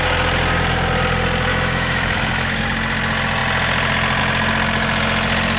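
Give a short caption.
John Deere 3720's three-cylinder turbo diesel engine running steadily at a low speed.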